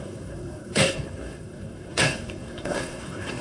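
Metal spoon stirring chicken stew in a stainless steel pot: two sharp clinks of the spoon against the pot about a second apart, then softer clinks and scraping.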